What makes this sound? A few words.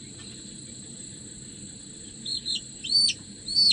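chick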